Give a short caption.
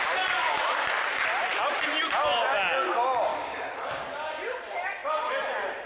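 Youth basketball game in a gym: a ball bouncing on the hardwood floor, scattered knocks and shoe noise, and the voices of players and spectators echoing in the hall.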